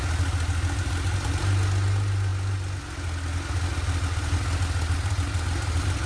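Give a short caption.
Porsche 911 3.6 flat-six engine on a test stand running steadily through a short open exhaust pipe, with a strong, even low note that swells slightly now and then.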